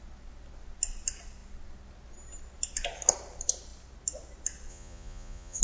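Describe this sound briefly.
Computer mouse clicking: faint, irregular single clicks and quick pairs, about a dozen in all.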